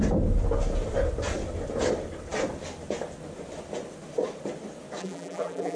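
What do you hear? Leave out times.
A dog sniffing and moving on a leash, with footsteps and small knocks on a concrete floor, during a nose work scent search.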